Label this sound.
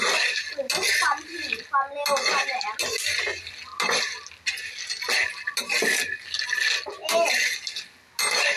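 nut roasting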